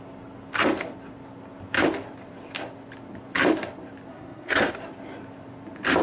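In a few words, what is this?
knocks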